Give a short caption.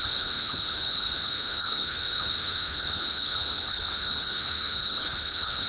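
Steady high-pitched drone made of two held tones, with a faint regular ticking on the upper one.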